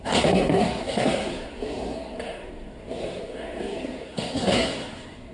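Scuffing, tapping and thuds of a player moving in gear: a loud flurry about a third of a second in, lighter scuffs after, another flurry near the end and a sharp click just before it ends.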